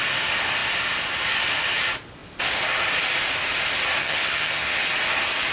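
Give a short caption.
Airbrush spraying paint: a steady hiss of air through the nozzle.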